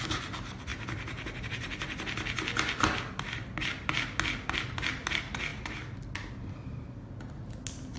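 A plastic credit card scraped back and forth over a vinyl decal under clear transfer paper, smoothing the decal down onto the transfer tape. A quick run of short scraping strokes that thins out to a few scattered scrapes about six and a half seconds in.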